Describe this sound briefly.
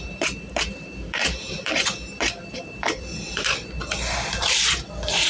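Plastic spatula scraping chili paste around a stone mortar (cobek).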